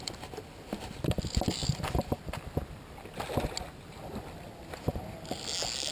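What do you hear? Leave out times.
Handling noise from a fishing rod and spinning reel.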